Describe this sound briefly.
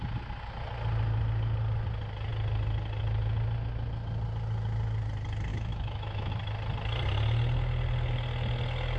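Kubota M6040 tractor's diesel engine running under load as its front loader pushes a heavy implement, the engine note stepping up and down.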